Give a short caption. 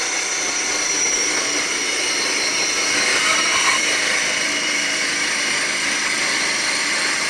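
Portable 5-inch circular saw running and cutting wood with the grain: a steady, loud motor-and-blade whine whose pitch wavers and sags as the blade takes the load.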